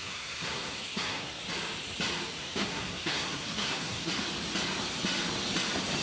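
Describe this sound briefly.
Ivatt Class 2 2-6-2 tank steam locomotive approaching under steam with its train, its rhythmic beat and rail noise growing louder as it nears.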